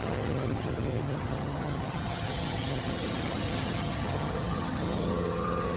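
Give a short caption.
Car engines running amid street traffic, a steady noisy rumble.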